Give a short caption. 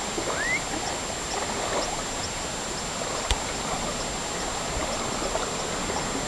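Steady hiss of rippling water and light wind along a shoreline.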